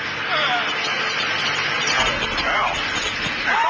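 Giant Van de Graaff generator running with a steady hum while people's voices break in briefly; about halfway through the hum gives way to a low rumble.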